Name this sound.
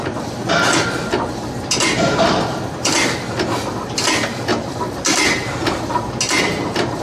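weight machine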